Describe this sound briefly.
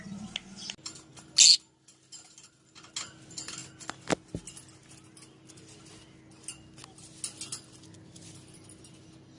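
Caged parrots calling.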